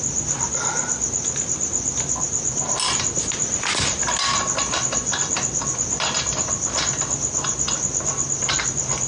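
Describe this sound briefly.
Crickets chirping in a steady high trill, with scattered small metal clicks and clinks from screws, a washer and a hex key being handled and fitted at a motorcycle's front axle.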